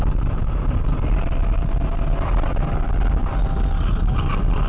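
Steady low road and engine rumble heard from inside a car's cabin at highway speed, with a faint steady whine from about a second in.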